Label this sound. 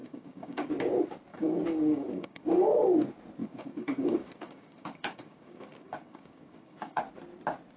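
pigeon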